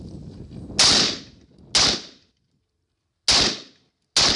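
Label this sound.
rifle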